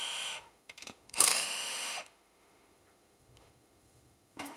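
Milwaukee Fuel cordless driver spinning out windage-tray bolts in two short runs, its motor whine rising quickly and holding steady for under a second each time. A few light metal clicks near the end.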